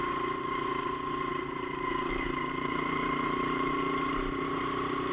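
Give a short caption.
A Romet Ogar Caffe 125's single-cylinder engine running under way, its note climbing slowly as the bike gathers speed.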